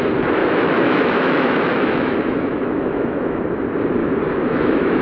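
Heavy sea surf breaking and rushing around a rowing boat: a loud, steady wash of noise with no let-up.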